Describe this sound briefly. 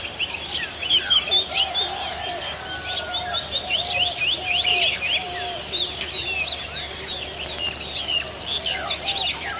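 Lake ambience: crickets keep up a steady high-pitched drone while frogs call over and over in a lower voice and birds chirp throughout.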